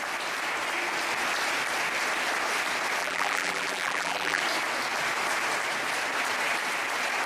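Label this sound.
audience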